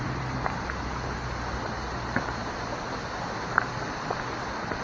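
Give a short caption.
Steady outdoor background of low rumble and hiss, with scattered light ticks and footsteps on a dirt path.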